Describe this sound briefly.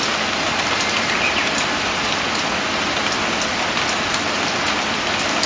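Rain falling.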